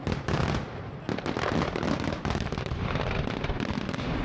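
Fireworks going off in quick succession: a dense, unbroken run of bangs and crackles.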